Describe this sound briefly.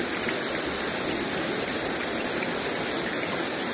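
Shallow river water flowing and rippling over stones right by the microphone, a steady rush of water.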